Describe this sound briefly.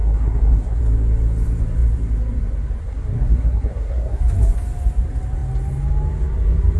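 Car engine and road rumble heard from inside the cabin while driving a narrow, rough lane.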